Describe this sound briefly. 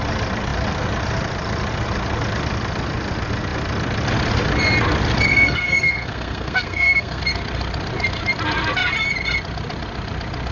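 Vintage tractor engine running steadily as it pulls a mounted plough through the soil.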